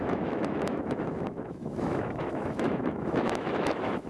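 Wind buffeting the camera microphone in open desert dunes, a steady loud rumble with scattered sharp ticks through it.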